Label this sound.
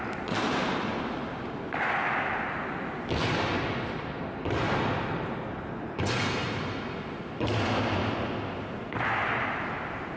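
footsteps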